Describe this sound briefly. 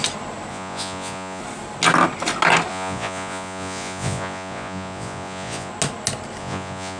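Small tool and fingertips working inside an opened smartphone: scattered light clicks and taps on its plastic and metal internal parts.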